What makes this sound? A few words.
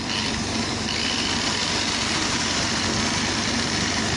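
angle grinder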